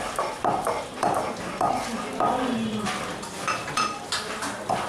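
Heavy metal pestle pounding in a metal mortar, knocking about once every half second or so in a steady rhythm, each strike with a short metallic ring.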